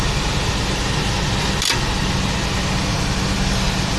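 A single sharp click about two seconds in as the plastic armrest with its metal bracket is handled, over a steady low hum.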